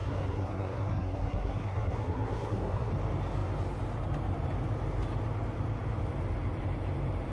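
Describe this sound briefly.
Vehicle engine and road rumble heard from inside the cab while driving slowly.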